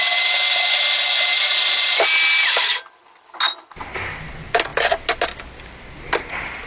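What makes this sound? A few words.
band saw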